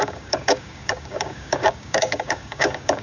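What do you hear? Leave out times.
Hand wrench turning the nut on a car battery's terminal clamp.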